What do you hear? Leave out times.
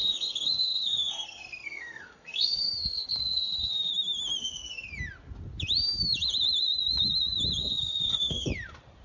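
Loud human whistling to pigeons circling overhead: a few short falling chirps.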